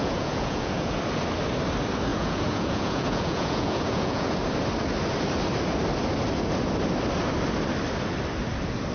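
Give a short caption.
Steady rush of ocean surf washing over a rocky beach, mixed with wind.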